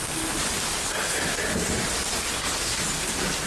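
A steady, even hiss fills the pause, with a faint murmur between about a half and one and a half seconds in.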